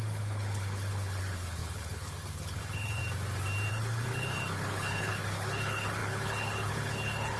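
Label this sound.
UTV engine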